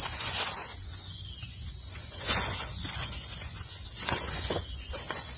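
Steady high-pitched drone of insects, with a few faint scrapes and rustles as a knife trims a freshly picked mushroom over dry leaves.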